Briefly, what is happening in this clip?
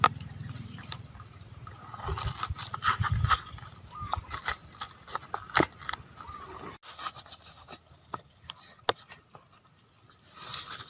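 Fresh banana leaves rustling and crackling as they are folded into a parcel and tied with a strip of banana-stalk fibre, in an irregular run of scrapes and sharp crinkles.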